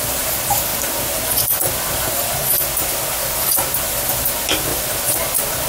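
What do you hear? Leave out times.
Grooming shears snipping through a Maltese's long coat: about a dozen faint, sharp, irregularly spaced snips.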